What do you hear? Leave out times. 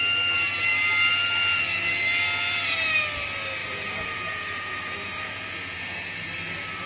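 Jeweller's electric micromotor handpiece (hand machine) running with a steady high-pitched whine while its bur cuts a design into a gold piece.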